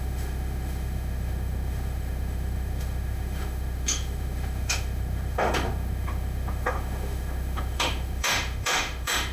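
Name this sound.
hammer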